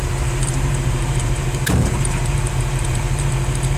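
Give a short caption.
Heavy diesel engine drone heard from inside a truck cab while the truck is towed through deep mud.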